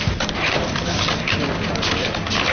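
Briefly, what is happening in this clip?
Paper rustling in short, irregular rustles as sheets of fingerprint record forms are handled and leafed through.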